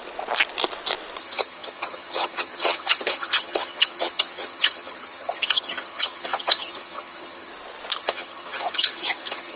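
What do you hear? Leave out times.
Close-miked chewing of hand-fed rice and dal, with many sharp, wet mouth clicks at an uneven pace and a few brief, softer rustles.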